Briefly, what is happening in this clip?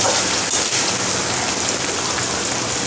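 Chopped onions sizzling in hot oil in a metal kadai, being sautéed until translucent.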